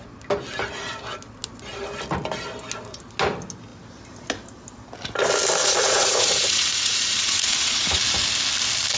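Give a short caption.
A wooden spoon pushes melting fat around a nonstick frying pan.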